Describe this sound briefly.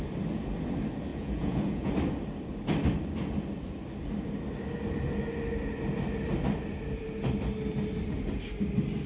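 81-726.1 "Baltiets" metro car heard from inside while running through the tunnel: a steady low rumble of wheels on rail with scattered clicks.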